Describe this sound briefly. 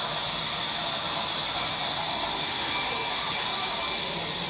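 Large sawmill band saw running with a steady hiss.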